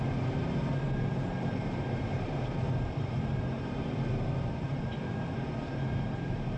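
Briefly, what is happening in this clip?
Tractor engine running steadily under load while pulling a power harrow and seed drill, heard from the back of the cab.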